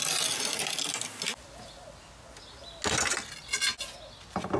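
A manual rail tile cutter's scoring wheel scratches along a wood-look tile plank for about a second and a half. About three seconds in, a single sharp crack comes as the tile is snapped along the score line, followed by a couple of lighter knocks.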